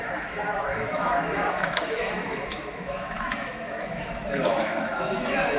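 Indistinct background chatter and room noise of a busy restaurant, with a few light clicks.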